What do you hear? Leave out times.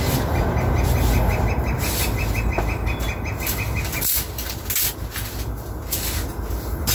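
Long-handled garden hoe chopping into loose, moist bed soil: irregular sharp strikes and scrapes.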